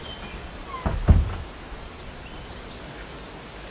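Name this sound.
salt sprinkling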